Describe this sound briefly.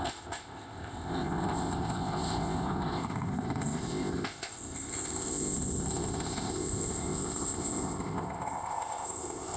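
Mil Mi-8-family transport helicopter flying past close overhead.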